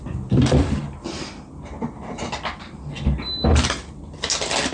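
Kitchen handling sounds: a few knocks and clatters as things are picked up and set down on the worktop beside an induction hob, with a short high beep about three and a half seconds in.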